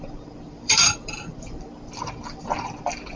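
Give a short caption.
Wooden spoon stirring a thick mayonnaise-dressed pasta salad in a glass bowl: soft wet squishes and light clicks of the spoon against the glass.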